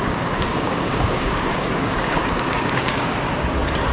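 Steady rushing of a small stream flowing over stones, with a few faint clicks.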